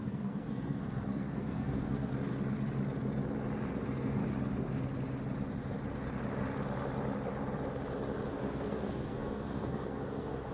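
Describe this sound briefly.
Helicopter hovering.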